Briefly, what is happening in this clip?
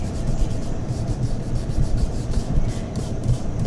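Fingers rubbing and smoothing a paper sticker onto a planner page: a fast, fine scratchy rubbing of skin and nails on paper.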